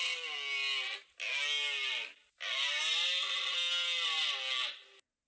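Deer hinds calling: three long, drawn-out calls that bend up and down in pitch, the last the longest, stopping about four and a half seconds in.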